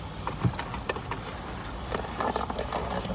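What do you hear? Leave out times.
Low steady hum inside a car cabin.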